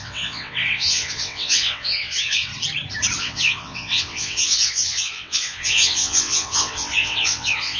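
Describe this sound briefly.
Budgerigars chattering and chirping without pause: a dense run of rapid, high-pitched calls.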